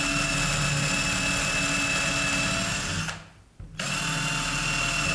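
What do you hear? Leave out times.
Brushless 48 V cordless drill boring into a scrap wooden board, its motor running at a steady pitch.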